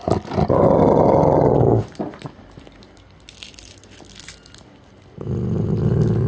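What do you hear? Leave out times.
Black Labrador growling protectively over a kitten, in bouts.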